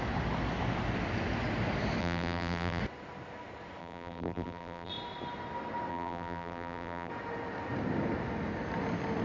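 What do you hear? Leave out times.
Busy city street traffic: cars, vans and buses driving past on a multi-lane road, a steady rush of engines and tyres.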